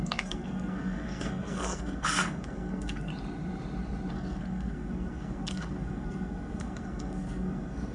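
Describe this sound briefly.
Close-up eating sounds of small unpeeled mini mangoes being bitten and chewed: wet mouth clicks and squishing.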